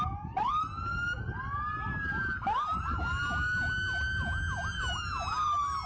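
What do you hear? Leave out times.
Police car sirens giving short rising whoops, broken by a few horn honks.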